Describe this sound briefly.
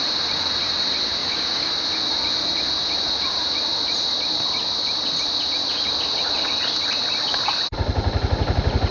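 Steady high-pitched drone of insects in the roadside forest, with a few bird chirps.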